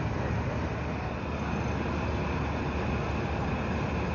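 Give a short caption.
Steady low rumble and rushing noise aboard a coast guard patrol ship running at speed: engine, wind and sea noise.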